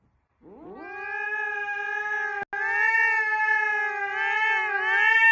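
A cat's long, drawn-out yowl: it slides up in pitch at the start and is then held at a near-steady pitch, broken once for a split second near the middle and wavering slightly toward the end.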